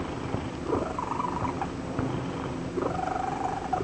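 Domestic cat purring steadily with a wheeze in it, twice rising into a faint whistling tone. The wheezing purr is the sign of a congested, unwell cat.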